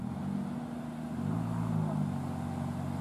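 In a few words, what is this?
truck engine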